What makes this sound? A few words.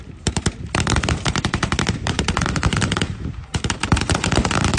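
machine gun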